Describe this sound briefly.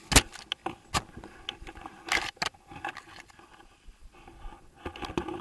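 Irregular metallic clicks, knocks and rattles from a handheld camera pole and paragliding harness hardware, with carabiners and buckles clinking, as a tandem paraglider lands. There is a low steady noise underneath.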